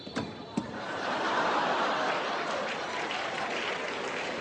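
Two sharp clicks, then a theatre audience laughing and applauding.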